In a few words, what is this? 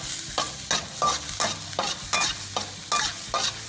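wok stir-fry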